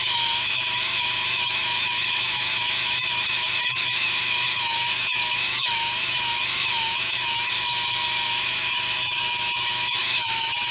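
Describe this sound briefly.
Narrow belt sander running steadily as it grinds the inside of a Volkswagen Waterboxer engine case, clearancing it for a longer-stroke crankshaft. It makes a continuous whine whose pitch wavers slightly as the tool is worked against the metal.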